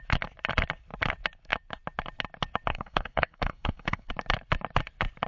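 Rapid, irregular knocking and rattling, several knocks a second, from a GoPro camera strapped on a running dog's back, jolted with each stride. It starts abruptly a moment in.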